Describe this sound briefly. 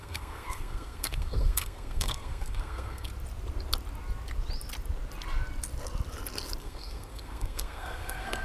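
Intermittent clicks and knocks of eating at a table, with a rooster crowing.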